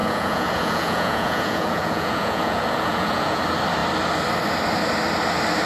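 Engine of a remote-controlled tracked crawler tug running steadily under load as it moves a house.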